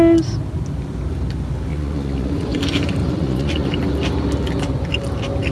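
A person biting into a soft shrimp taco and chewing it, with small wet mouth clicks over a low steady hum. A drawn-out voice sound opens the stretch.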